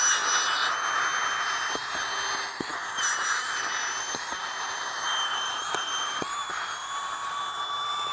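Small battery-powered electric camping air pump running steadily, blowing air into an inflatable sleeping pad through its valve, a high whine with a rush of air. A few short clicks of the nozzle being handled at the valve, and a second, lower tone joins the whine about six and a half seconds in.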